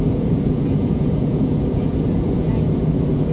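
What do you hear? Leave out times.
Steady cabin noise of an Airbus A319 in flight: an even, unbroken rumble of engines and airflow, deepest and strongest low down.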